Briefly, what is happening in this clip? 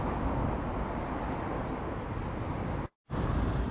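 Steady rumble of passing vehicles.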